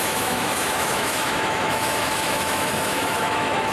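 EVA foaming press machinery running: a loud, steady mechanical noise with a thin constant whine through it.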